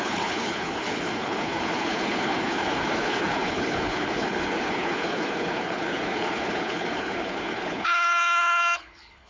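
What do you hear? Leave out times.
Freight train of hopper wagons rolling past close by at speed, a steady rumble of steel wheels on jointed rail.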